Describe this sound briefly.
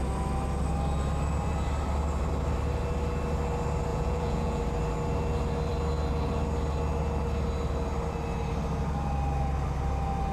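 LAZ A183D1 city bus running under way.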